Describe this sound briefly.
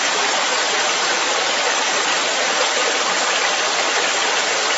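Shallow rocky stream running steadily, water trickling and splashing in a small cascade over a log and stones.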